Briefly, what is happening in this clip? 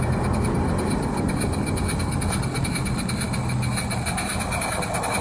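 Live-steam garden-railway model of the Lynton & Barnstaple tank locomotive Yeo running toward the listener, with a rapid, even ticking beat that grows louder as it draws near.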